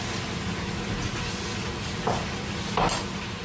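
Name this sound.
cooking pot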